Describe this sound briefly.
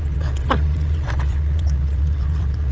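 Metal fork clinking and scraping in a metal wok of spicy noodle soup (seblak) as food is picked out, in several sharp clicks over a steady low hum.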